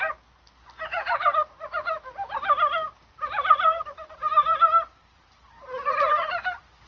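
Korean brown frogs (산개구리) calling in a chorus: about six bouts of quavering, clucking calls, each under a second long, with short pauses between.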